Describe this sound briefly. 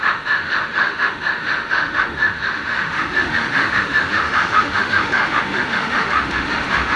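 Model trains running on a model railway layout: a steady running noise with a fast, even pulse.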